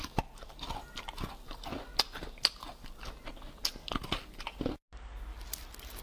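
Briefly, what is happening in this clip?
Close-up biting and crunching of food.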